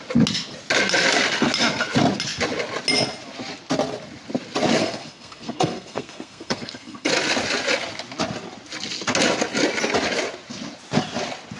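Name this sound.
hammer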